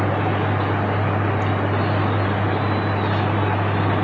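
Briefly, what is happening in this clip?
Steady low hum over a constant even hiss, unchanging throughout.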